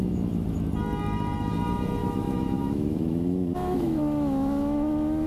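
Motorcycle engine accelerating under way, its pitch climbing steadily. About three and a half seconds in it jumps abruptly to another stretch of the engine pulling and slowly rising again. The sound cuts off sharply at the end.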